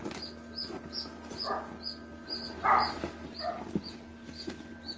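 An animal's short, high squeaks repeating about twice a second, with a few louder whines about one and three seconds in, over a few light clicks.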